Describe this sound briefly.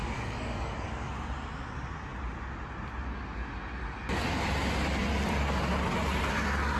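Road traffic noise: a steady wash of passing cars.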